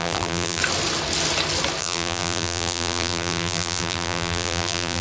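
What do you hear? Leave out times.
Crispy boneless fried chicken being pulled apart by a hand in a clear plastic glove.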